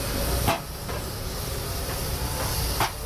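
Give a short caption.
Mee goreng noodles sizzling in a hot wok while a metal spatula stirs and scrapes them, with about four sharp clanks of the spatula against the wok.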